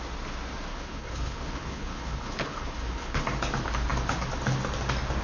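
Typing on a computer keyboard: a lone key click about two and a half seconds in, then a quick irregular run of key clicks from about three seconds in as a short sentence is typed.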